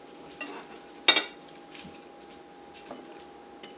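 Forks and knives clinking on ceramic dinner plates: a few short clinks, the loudest a little over a second in.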